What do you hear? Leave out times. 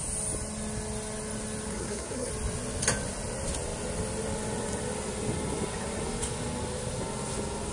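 Atlas 160W wheeled excavator's diesel engine running steadily as the machine drives off, with a faint whine over a deep rumble.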